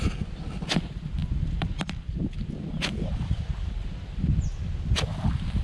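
Sharp cracks at irregular intervals, about five in all with a close pair about one and a half seconds in, over a steady low rumble.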